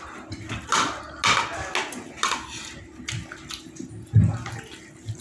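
Wet eating sounds of rice being mixed by hand and eaten: a run of short, wet smacking noises over the first three seconds, then a dull knock about four and a half seconds in.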